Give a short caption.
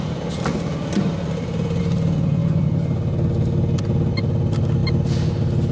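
Holden Commodore 3.8-litre V6 idling steadily.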